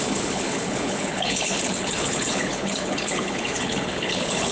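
Water pouring from a large 5-litre plastic bottle into a stainless steel pot, the splashing growing brighter from about a second in.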